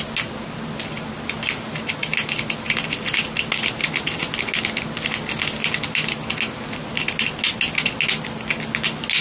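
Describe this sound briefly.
A metal lock pick scraping and clicking against the pins inside a euro profile lock cylinder held under a tension wrench. There are two short scrapes early.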